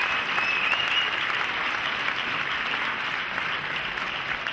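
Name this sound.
applause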